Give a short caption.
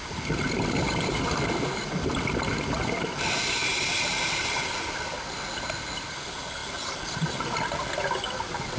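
Scuba diver breathing through a regulator underwater.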